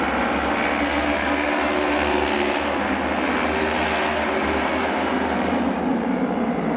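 Several auto race motorcycles running together around the oval track, their engines making a dense, steady noise that swells slightly about three and a half seconds in as the pack passes.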